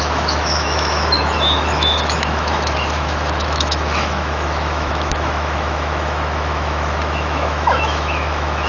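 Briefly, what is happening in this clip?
A border collie and a cocker spaniel play-wrestling.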